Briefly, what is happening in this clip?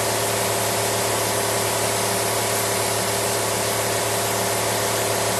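Steady machine hum with an even hiss and a few constant tones, unchanging throughout.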